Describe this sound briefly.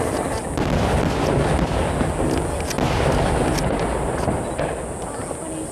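Aerial firework shells bursting in rapid, overlapping succession.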